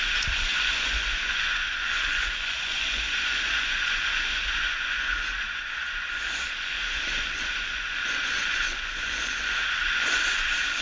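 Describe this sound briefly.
Steady rushing noise of a snowboard run: wind buffeting a GoPro's microphone while the board slides and scrapes over packed snow.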